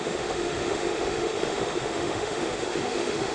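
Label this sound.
motor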